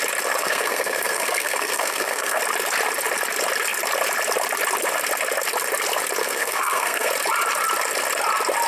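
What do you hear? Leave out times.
Steady splashing and bubbling of water churning out of a pipe submerged in a tarpaulin-lined fish tank.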